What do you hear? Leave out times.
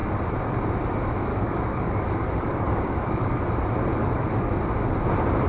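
Steady road and tyre noise of a car driving at highway speed, heard from inside the cabin.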